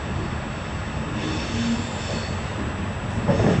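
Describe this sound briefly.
Moving passenger train heard from inside: steady rumble of the wheels running on the rails.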